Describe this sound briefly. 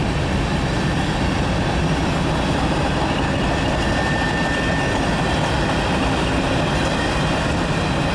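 Norfolk Southern covered hopper cars of a grain train rolling steadily past: a continuous rumble and clatter of steel wheels on rail.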